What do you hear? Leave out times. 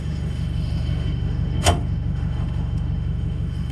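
Minibus engine idling steadily.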